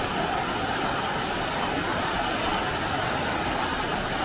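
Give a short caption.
Fast-flowing highland river rushing over rocks in small cascades, a steady rush of white water.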